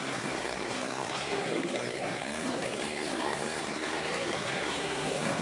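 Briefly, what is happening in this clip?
Several dirt bike engines revving and shifting as riders accelerate along a motocross track, their overlapping pitches rising and falling.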